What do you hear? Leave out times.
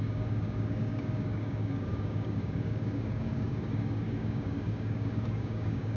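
Diesel engine of a New Holland tractor running steadily with a round baler hitched behind: an even low hum with a few faint steady whining tones over it.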